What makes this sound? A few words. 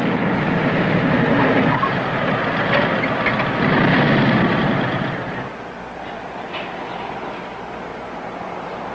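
motorcycle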